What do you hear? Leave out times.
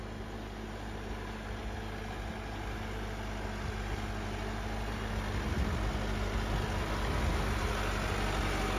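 Massey Ferguson 385 tractor's four-cylinder diesel engine running under load as it works a rotavator through a flooded, muddy field, with the churn of mud and water at the wheels.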